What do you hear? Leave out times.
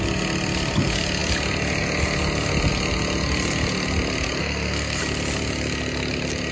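A boat engine idling steadily.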